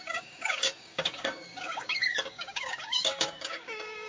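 Steel square tubing being handled and fitted on a welding cart frame: scattered metal knocks and short scraping squeaks.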